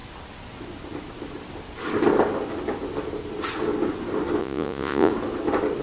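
Ball rolling around the plastic track of a round cat scratcher toy, a steady rumble from about half a second in until near the end, with a few sharp knocks as a kitten bats it.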